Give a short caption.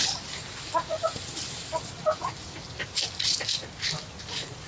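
Chickens, silkies among them, clucking softly in short scattered runs of notes. A few short sharp rustling noises stand out.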